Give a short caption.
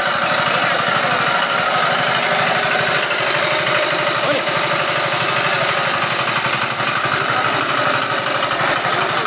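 Small single-cylinder engine of a single-wheel power weeder running steadily under load with a rapid, even knocking beat as its tines till the soil.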